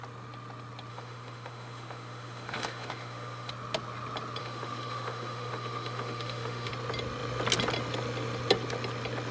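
Early-1900s Deering grain reaper running on a stand, driven by a small motor: a steady hum under continuous clicking and clattering of its gears and rake mechanism, with every rake paddle sweeping across the table. A few louder clanks stand out about two and a half, seven and a half and eight and a half seconds in, and the clatter grows louder throughout.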